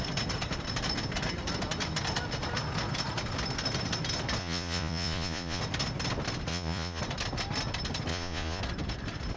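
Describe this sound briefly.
Wooden roller coaster train on the chain lift: rapid, continuous clicking over a steady low rumble.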